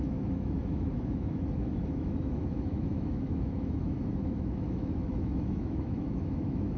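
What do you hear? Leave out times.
Steady cabin noise inside an Airbus A321neo descending on approach: a continuous low rumble of the engines and airflow heard by the window over the wing, with a faint steady hum running through it.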